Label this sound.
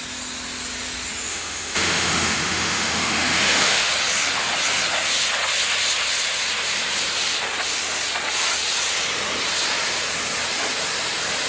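pressure washer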